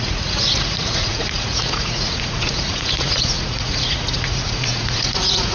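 Flies buzzing in a low steady drone, with scattered small clicks and taps from box turtles feeding on a plastic tray.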